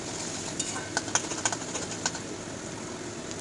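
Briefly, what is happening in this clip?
Chopped onions frying in oil in a steel kadai, a low steady sizzle.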